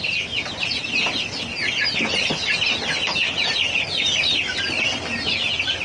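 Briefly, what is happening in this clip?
A pen of chicks peeping constantly, many high chirps overlapping.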